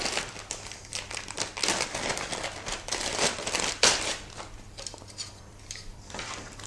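Plastic packaging crinkling and rustling as it is handled, in irregular crackles with louder rustles about two and four seconds in.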